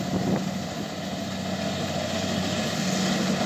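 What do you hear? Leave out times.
Kubota combine harvester running steadily while cutting rice: a continuous diesel engine drone under the dense mechanical noise of its cutting and threshing gear.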